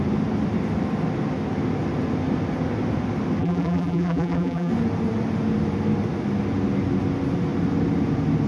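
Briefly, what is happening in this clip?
Cabin sound of a moving 2015 Gillig 29-foot hybrid transit bus: its Cummins ISB6.7 diesel and Allison hybrid drive running over road noise, the drive tones shifting slowly in pitch with speed.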